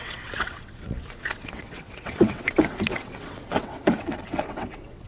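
Scattered clicks, taps and a few short squeaks of fishing tackle and hands at work as a small perch, just reeled in on a spinning lure, is lifted clear of the water and taken hold of on the line.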